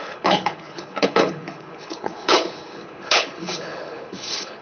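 3D-printed plastic T-slot cover strips pressed by hand into the slots of an aluminium CNC mill table: a series of irregular clicks and knocks as they snap in, then a short rubbing swish near the end.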